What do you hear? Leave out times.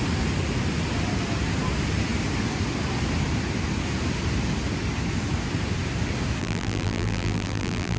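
Steady rush of a waterfall and river rapids, an even roar that slowly grows quieter.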